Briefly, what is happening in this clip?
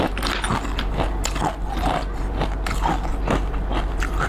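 Close-miked biting and chewing of frozen jelly: dense, crackly crunching bites one after another.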